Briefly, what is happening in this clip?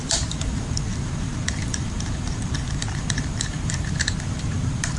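Small screws and a screwdriver clicking and ticking against the metal backing plate of a windshield washer pump as the screws are set in and turned down.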